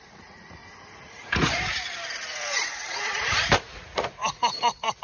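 ARRMA Outcast 6S RC truck's brushless motor and tyres: quiet at first, then a sudden burst of full throttle about one and a half seconds in, its whine falling as the truck flies off the ramp, and a sharp bang about two seconds later as it lands, followed by short choppy bursts.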